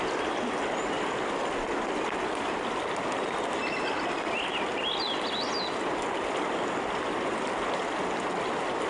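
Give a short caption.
Steady rushing of creek water with scattered clusters of short, high bird chirps, and a few brief sharp clicks.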